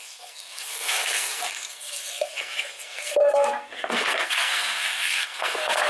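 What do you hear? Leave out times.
Mixed grain poured into a clear plastic storage-box chicken feeder, seed rattling onto the plastic in several pours with short pauses between.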